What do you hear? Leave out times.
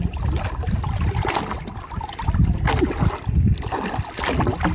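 Shallow muddy water sloshing and splashing as a bamboo-tube eel trap is worked and lifted out, with wind buffeting the microphone.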